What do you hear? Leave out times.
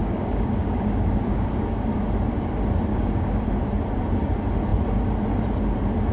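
Steady low rumble of a moving vehicle that holds level throughout.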